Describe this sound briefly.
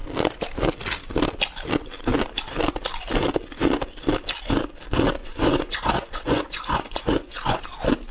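Thin clear ice being bitten and chewed close to a lapel microphone.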